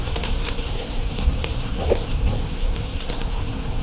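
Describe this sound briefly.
Sliced onions and green chillies sizzling in hot oil in a wok: a steady hiss with scattered crackles and pops.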